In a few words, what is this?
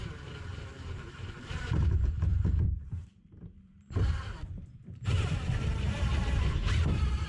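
cordless drill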